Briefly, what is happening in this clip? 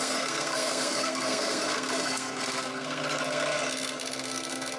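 Bench drill press running, its twist bit cutting into a steel flat bar: a steady motor hum under a continuous scraping from the cut.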